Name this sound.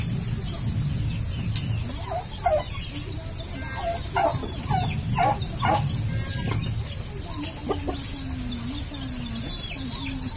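poultry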